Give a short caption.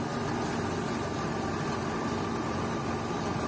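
Tractor-driven wheat thresher running steadily, the tractor engine working under load and the threshing drum and fan churning as sheaves of wheat are fed in.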